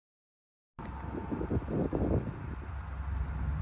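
Total silence, then about a second in a loud steady low rumble starts abruptly, with wind buffeting the microphone, strongest in the first second or so.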